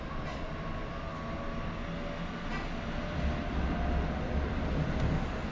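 Chiba New Town Railway 9100 series electric train heard from inside a passenger car: the Toyo Denki GTO VVVF inverter and traction motors give a faint whine that climbs slowly in pitch over a steady rumble of wheels on rail, as the train gathers speed.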